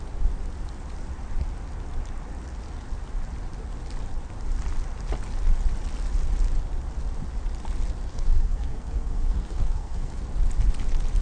light snow, spoken words and whisperings, wind, snowflakes ...